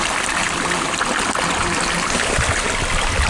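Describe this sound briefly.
Small shallow stream flowing steadily through grass, an even rush of running water.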